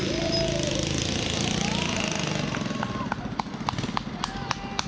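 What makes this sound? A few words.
small engine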